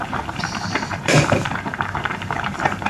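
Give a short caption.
Pot of pasta water at a rolling boil: faint, steady bubbling and crackling.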